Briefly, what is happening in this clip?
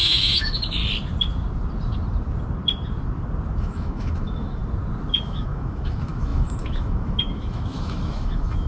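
Red-winged blackbird calling.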